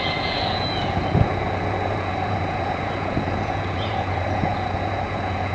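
A steady low mechanical drone with a low hum, and a single soft knock about a second in.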